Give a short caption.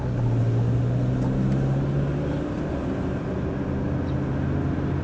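Car engine running as it drives along, its note climbing and dropping back several times as it accelerates and changes gear, heard from inside an open-top convertible with wind and road noise.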